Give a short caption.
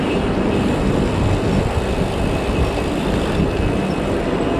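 Wind buffeting an action camera's microphone on a moving bicycle, with road noise: a steady low rumble.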